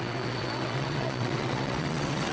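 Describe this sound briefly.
Busy city street: traffic noise and the chatter of a passing crowd.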